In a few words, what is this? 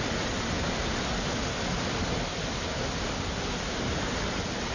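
waterfall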